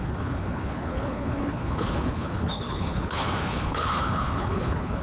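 Badminton rally: two sharp racket strikes on the shuttlecock a little over half a second apart, with brief high squeaks of shoes on the court floor, over a steady low hum of the hall.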